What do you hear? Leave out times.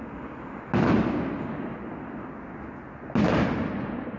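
Aerial firework shells bursting.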